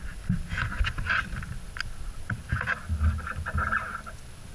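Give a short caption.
Water lapping and slapping against the hull of a small flats boat, with wind gusting on the microphone. Scattered sharp knocks and clicks come from handling on the deck.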